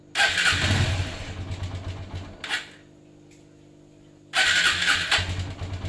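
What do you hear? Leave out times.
Electric self-starter of a TVS Apache RTR's single-cylinder four-stroke engine, freshly serviced, cranking the engine in three separate presses.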